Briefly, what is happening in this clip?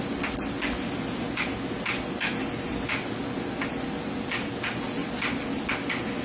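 Chalk tapping and clicking against a blackboard while writing and drawing.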